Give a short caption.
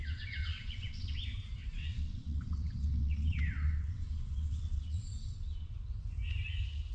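Several wild birds singing, with short chirps and quick descending whistled phrases overlapping through the whole stretch, over a steady low rumble.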